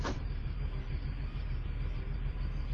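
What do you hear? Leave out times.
Steady city-street traffic rumble.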